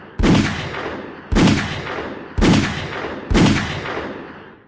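Four single shots from a short-barrelled 9mm pistol firing Federal HST 147-grain hollow points, about a second apart, each sharp report dying away over about a second.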